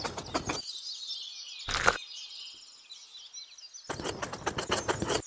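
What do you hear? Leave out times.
A small trowel scraping and dabbing wet cement mortar against a concrete pillar and slab, in repeated short bursts of rapid scraping clicks. Birds chirp continuously in the background.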